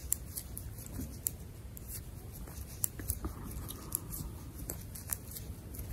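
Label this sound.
knitting needles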